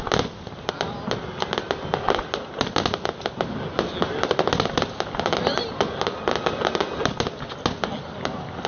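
Aerial fireworks display: a dense, irregular volley of sharp bangs and crackles from bursting shells, several a second, with no let-up.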